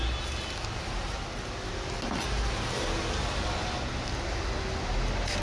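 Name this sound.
rumble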